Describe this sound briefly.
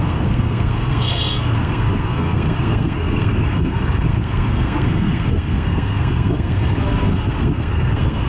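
Busy street traffic with the steady rumble of motorbike, auto-rickshaw and car engines close by. There are a few short horn toots.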